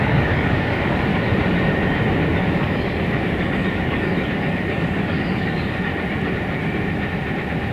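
Pullman railway coaches rolling away along the track, a steady wheel-on-rail noise that slowly fades as the train recedes.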